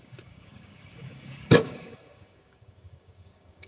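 A single sharp metallic slap about two seconds in, as the Ford Everest's fuel filler flap is pushed shut, with a faint click near the end.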